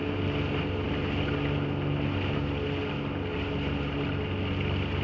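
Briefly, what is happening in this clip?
Motorboat engine running steadily under way.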